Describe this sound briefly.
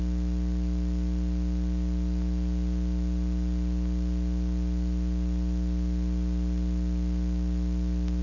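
Steady electrical hum with a faint hiss, unchanging throughout. This is the noise floor of a silent film transfer, with no sound from the action on screen.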